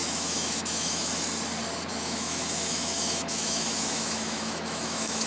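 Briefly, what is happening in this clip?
Spray foam gun hissing steadily as it sprays polyurethane roofing foam.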